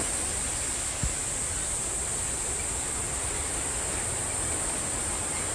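A steady high-pitched insect drone over an even hiss, with two faint ticks about a second apart near the start.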